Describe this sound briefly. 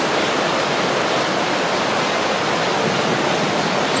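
Rainforest ambience: a steady, even hiss with a few faint, short, high chirps scattered through it.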